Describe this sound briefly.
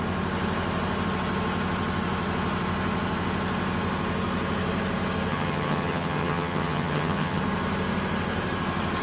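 A machine's motor running steadily at a constant speed: a low, even drone with a fast regular pulse.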